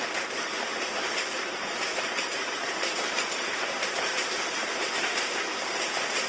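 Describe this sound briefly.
Loaded coal wagons of a long freight train rolling past, steel wheels clicking over the rail joints in a steady rumble.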